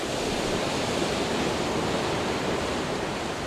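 Choppy open sea: a steady rush of waves and surf with wind, swelling a little in the middle.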